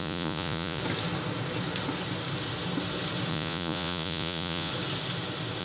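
Fatty beef sausage pieces sizzling in hot oil in a metal pan while being stirred with a wooden spatula: a steady sizzle with a few light ticks scattered through it.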